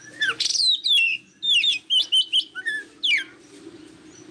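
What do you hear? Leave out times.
Oriental magpie-robin (kacer) singing loudly in bursts of rapid, varied whistled notes, many sweeping sharply downward, with short pauses between phrases.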